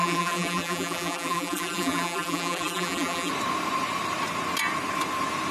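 Sharp metallic clicks of a hex key working the screws on a tipping machine's blade-die plate, a handful of separate ticks with the loudest about four and a half seconds in, over a steady background hum.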